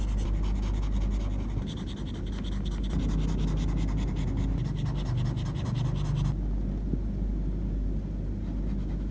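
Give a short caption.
Felt-tip markers scratching on notebook paper.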